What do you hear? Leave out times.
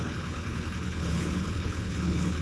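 Hitachi hydraulic excavator's diesel engine running steadily under working load while the machine digs and swings mud.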